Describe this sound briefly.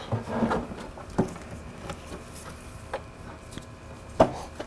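Irregular metallic clicks, knocks and scrapes of parts being handled at a motorcycle's rear axle while the rear wheel is refitted.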